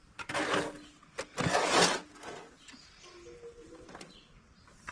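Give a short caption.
Repeated bursts of rustling and scraping as leaves and chicken manure are loaded into a bathtub worm bin, with short knocks between them. Chickens call now and then in the background.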